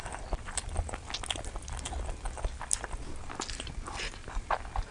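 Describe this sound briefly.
Close-miked eating sounds: chewing and wet mouth clicks, fingers working curry into rice, and sharp crunches of crisp papad, in a dense run of short clicks over a steady low hum.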